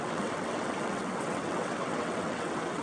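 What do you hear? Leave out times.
River rapids rushing steadily: an even, unbroken noise of turbulent white water running over and around rocks and a log.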